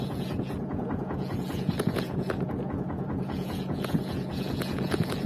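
Fishing boat's engine running steadily, a low, even throb, with wind on the microphone and a few sharp clicks.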